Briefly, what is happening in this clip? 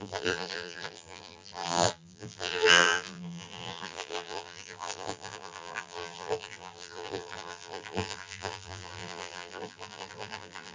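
Close-miked eating: chewing with wet mouth sounds, sips of soup from a metal spoon, and light clicks of spoon and wooden chopsticks against the pot and platter.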